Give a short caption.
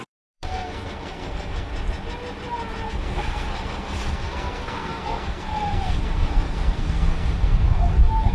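Aerosol spray-paint can hissing in a series of short bursts as the cleaver blade is sprayed, over the steady whir of a small electric fan.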